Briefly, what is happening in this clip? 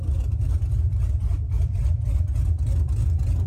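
LS-swapped 1978 Chevy pickup's 4.8-litre LS V8, with an aftermarket Texas Speed cam and headers, running loud just after start-up, heard from inside the cab.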